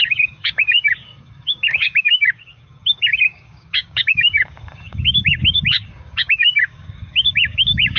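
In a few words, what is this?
bulbul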